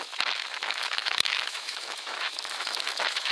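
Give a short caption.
Rain falling.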